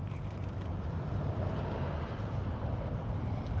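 A road vehicle going by, its noise swelling through the middle and easing off near the end, over a steady low hum.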